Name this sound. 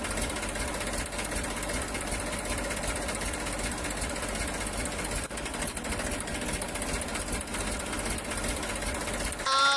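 motor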